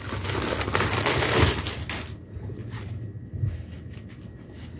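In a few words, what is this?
plastic bag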